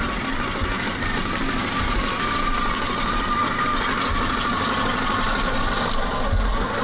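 Electric motor and geared drivetrain of a Gmade GS02F Buffalo RC crawler whining steadily as it drives, with low rumbles and a few thumps underneath.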